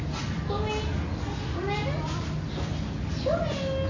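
Young cats meowing: a run of short, high calls that slide up and down in pitch, the loudest a rising-then-falling meow about three and a half seconds in.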